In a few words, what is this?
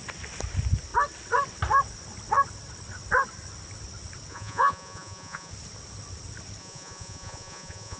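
animal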